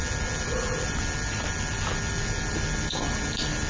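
Steady low electrical hum under a man sipping beer from a glass and swallowing, with two faint mouth clicks a little after three seconds in.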